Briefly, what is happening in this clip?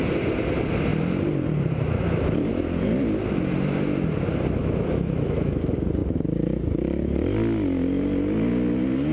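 Kawasaki KX450F motocross bike's single-cylinder four-stroke engine under hard riding, its revs climbing and dropping again and again through throttle and gear changes, heard from the rider's helmet.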